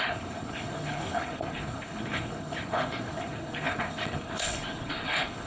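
Pencil writing on notebook paper: faint, irregular scratches of short strokes. About four and a half seconds in comes a sharp click, followed by a brief steady hiss.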